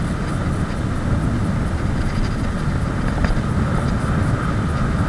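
Wind rushing over the microphone of a bicycle speeding downhill: a steady low rumble.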